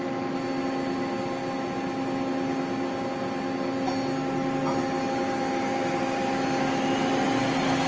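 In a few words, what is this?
lathe spindle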